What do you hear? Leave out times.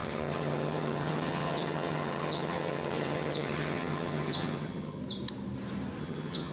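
A bird calling.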